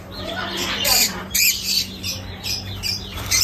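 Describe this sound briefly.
Lovebirds chirping and chattering: many high-pitched calls overlapping.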